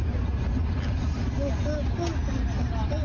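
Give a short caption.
Steady low rumble inside the passenger carriage of a Frecciarossa high-speed train running at speed, with faint voices in the background.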